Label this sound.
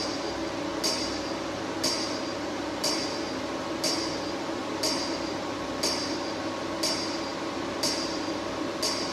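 disinfection robot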